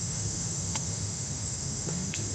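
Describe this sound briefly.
Steady high-pitched insect chorus over a low rumble, with a few sharp clicks.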